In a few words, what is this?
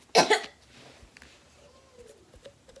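cough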